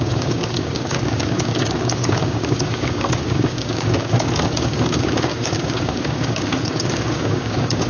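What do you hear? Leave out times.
Typing on a laptop keyboard: quick, irregular key clicks over a steady low background hum.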